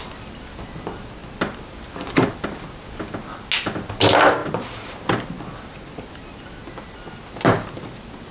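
Hands handling a cardboard retail box and picking at its seal sticker: scattered taps and knocks on the cardboard, with a louder scrape lasting about half a second near the middle.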